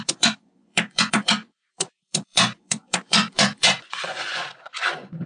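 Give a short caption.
Small neodymium magnet balls clicking and snapping together as strands and slabs of them are joined, with single sharp snaps and dense runs of tiny clicks.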